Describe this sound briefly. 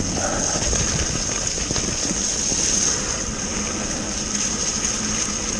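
Canyon mountain bike riding over a leaf-covered dirt trail: tyres rolling on leaves and soil.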